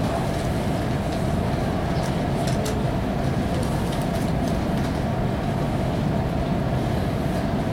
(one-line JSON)
{"title": "Petershagen Nord, Petershagen/Eggersdorf, Deutschland - S5 Recording, Station Petershagen", "date": "2022-02-08 13:05:00", "description": "This recording was done inside the S5, with a zoom microphone. The recording is part of project where i try to capture the soundscapes of public transport ( in this case a train).", "latitude": "52.53", "longitude": "13.79", "altitude": "53", "timezone": "Europe/Berlin"}